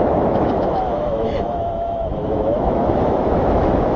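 Wind rushing over the action camera's microphone in flight under a tandem paraglider, a steady noise. A faint wavering voice sounds under it between about a half and two and a half seconds in.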